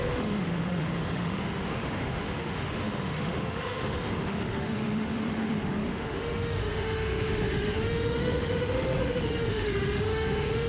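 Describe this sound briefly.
A drone's electric motors and propellers whining steadily, the pitch wavering up and down as the throttle changes.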